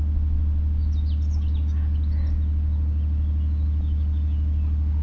two crows flaying around, looking for their way. the buzz is coming form a big municipal garbage disposal facility.